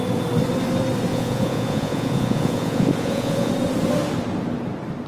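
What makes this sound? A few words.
quadcopter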